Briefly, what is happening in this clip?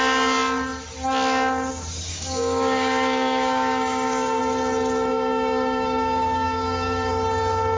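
EMD GP39-2 diesel locomotive's horn sounding in blasts.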